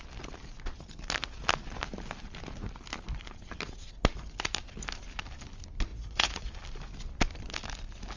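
Dyed gym chalk blocks snapped and crushed by hand: a steady run of crisp, dry crunches and sharp cracks at irregular intervals, sped up to double speed.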